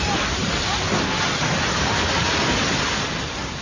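Steady roar of a multi-storey apartment building collapsing in an earthquake: rubble and debris crashing down, holding at one level for several seconds.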